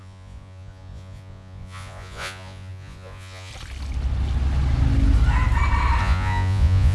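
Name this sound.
rooster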